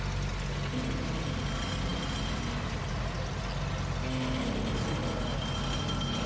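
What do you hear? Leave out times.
Land Rover Discovery's engine running at low revs as it crawls over rocks and a log, its pitch rising and falling with the throttle. A few sharp clicks are heard along the way.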